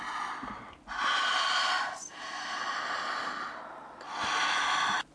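A woman in labour breathing heavily through her mouth: two long, forceful breaths about three seconds apart, the first louder, with quieter breathing between them, as she pushes in the final stage of labour just before the birth.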